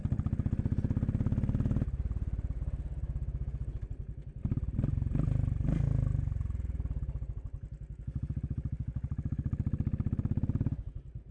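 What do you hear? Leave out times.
Royal Enfield Classic 500's single-cylinder engine under way on a dirt track.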